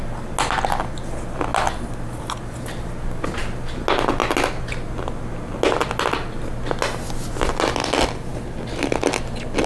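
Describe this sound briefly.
Close-miked chewing of pieces of black slate and clay stone: irregular, crunchy bites and grinding between the teeth.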